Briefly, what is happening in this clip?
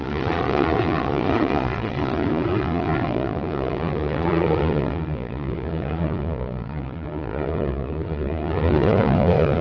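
Military fast jet flying a display pass overhead.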